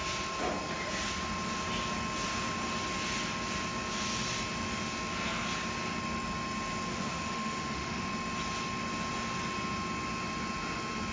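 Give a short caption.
Electric hydraulic power pack and two-stage gear flow divider running steadily, a constant high whine over a low hum, as two hydraulic cylinders extend in step under uneven load.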